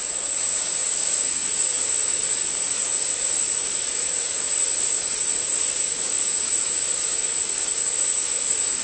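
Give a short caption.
Steady hiss with a constant high-pitched whine from an underwater camera recording on the bottom of a swimming pool, its own recording noise rather than any clear splash or voice.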